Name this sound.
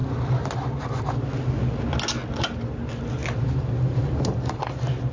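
hum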